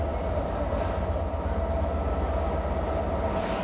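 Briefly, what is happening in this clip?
Class 67 diesel locomotive engines running at a steady, loud, low drone.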